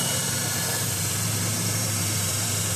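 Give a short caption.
A 1x30 belt sander running steadily with a low hum.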